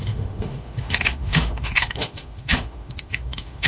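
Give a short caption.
Sandpaper rubbing on a handmade fishing lure body. It starts with scattered taps and handling clicks.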